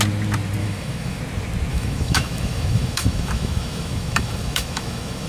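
Plastic screen bezel of a Samsung Series 5 laptop being pressed back onto the lid, its clips snapping into place with sharp clicks: four louder snaps spread over about five seconds, with a few fainter ones between.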